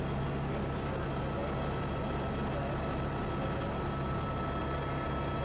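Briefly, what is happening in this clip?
Helicopter cabin noise in flight: the engine and rotors make a loud, steady drone with a constant low hum and a few steady higher tones over it, unchanged throughout.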